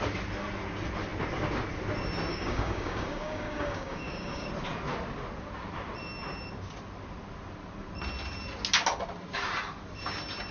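Carrom striker clacking sharply against the wooden board and coins, a quick cluster of hard clicks about three-quarters of the way in with a few lighter ones just after, over a low room murmur.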